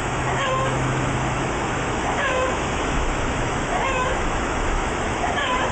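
An animal calling over and over: a short mewing call, four times, about every second and a half to two seconds, each falling in pitch and then levelling off.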